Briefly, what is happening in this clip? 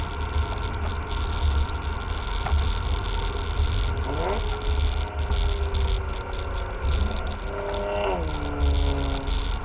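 BMW sedan with a manual gearbox driving, heard from inside the cabin: a steady low road and wind rumble.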